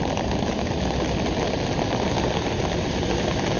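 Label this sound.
ambient rumble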